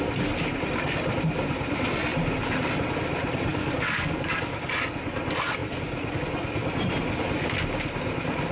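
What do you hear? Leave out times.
Steel trowel scraping mortar and knocking on clay bricks as they are laid, with short sharp taps scattered through, over the steady drone of an engine running throughout.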